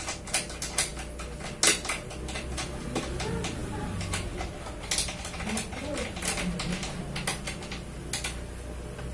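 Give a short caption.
Irregular light clicks and taps from hands working parts under an office chair seat, fitting them in place.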